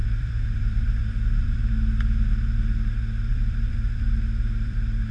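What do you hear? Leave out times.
Cabin noise of a Saab 2000 climbing out after take-off, heard at the window beside the wing.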